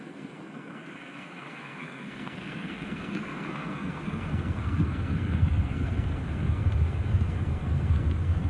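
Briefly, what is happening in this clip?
OO gauge model train, a locomotive with a rake of coaches, running past on the track.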